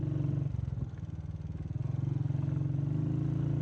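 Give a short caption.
Motorcycle engine running steadily under load on a rough dirt track.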